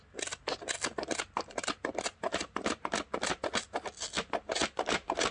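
Scissors snipping again and again through a thick bundle of yarn strands wound around a plastic box, several short crisp cuts a second.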